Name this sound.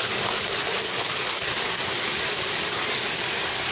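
rain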